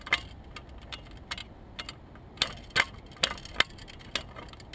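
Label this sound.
rattle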